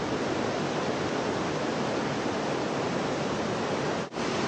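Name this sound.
waterfall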